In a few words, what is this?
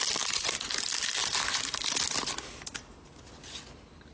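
card pack wrapper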